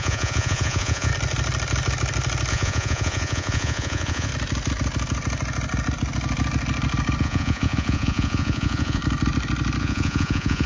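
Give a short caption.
Ducati 1198S's 1198 cc Testastretta Evoluzione L-twin idling steadily through Termignoni Titan slip-on silencers with the dB killers removed, a loud, deep, pulsing open-exhaust idle.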